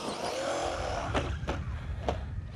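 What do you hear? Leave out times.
Team Associated Rival MT10 RC monster truck's brushless electric motor whining and dropping sharply in pitch as the truck comes off the throttle, running on a 3S battery. A rumbling noise follows.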